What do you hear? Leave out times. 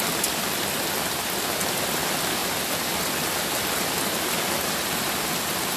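Steady rain falling and pattering on an umbrella overhead, an even hiss with a few faint ticks.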